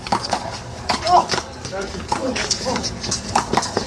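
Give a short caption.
A small rubber handball being hit by hand and smacking off the wall during a rally, with many sharp, irregular smacks. Voices can be heard in the background.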